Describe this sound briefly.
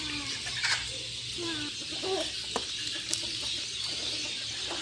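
Domestic chickens clucking now and then, a few short scattered calls over a steady faint high hiss.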